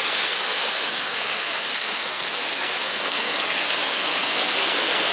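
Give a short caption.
Waterfall spilling over a stone mill wall onto rocks: a steady, unbroken rush of falling water.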